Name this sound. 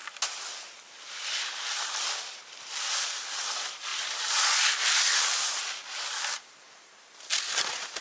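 snow shovel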